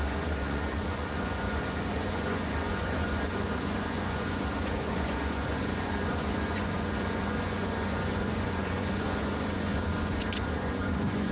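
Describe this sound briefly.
Carpet-cleaning extraction equipment running steadily while chairs are cleaned: a low motor drone with a constant hum and a thin high whine.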